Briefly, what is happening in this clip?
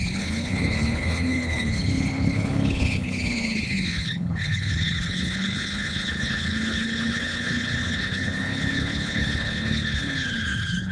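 Muscle car doing a burnout.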